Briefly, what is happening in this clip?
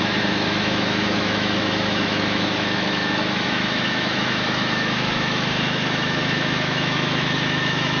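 Stand-on leaf blower's Vanguard engine running steadily, with a steady high whine over the engine note.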